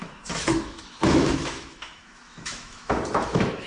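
A few thuds and knocks, the loudest about a second in, from a cardboard box and a heavy wall-mount EV charger with its coiled cable being handled and set down.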